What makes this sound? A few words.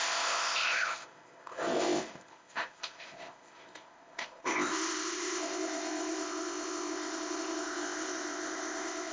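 jigsaw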